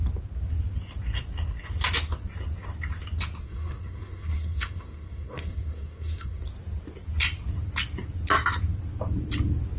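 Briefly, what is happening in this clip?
Mouth sounds of someone eating instant fried noodles with rice.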